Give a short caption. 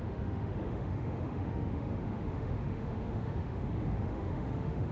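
Steady low outdoor rumble with no distinct knocks or clinks standing out.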